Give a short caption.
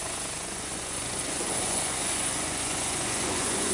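Airbus H145 (EC145 T2) helicopter hovering low, its twin turboshaft engines, main rotor and Fenestron tail rotor running steadily with a high whine on top.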